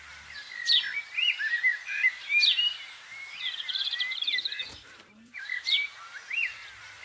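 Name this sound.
birdsong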